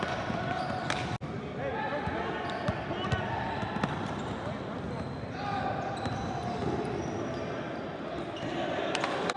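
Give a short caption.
Basketball game sounds in a gym: a ball bouncing on the court floor and sharp knocks of play, under shouting and chatter from players, coaches and spectators, echoing in the large hall.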